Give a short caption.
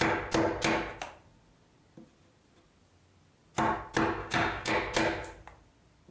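Wooden Marples mallet striking a chisel, chopping the waste out of a shallow hinge mortise in wood.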